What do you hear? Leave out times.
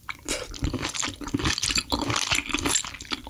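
Chewing of a braised octopus tentacle.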